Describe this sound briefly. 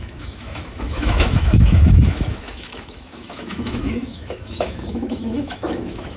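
Pigeons cooing.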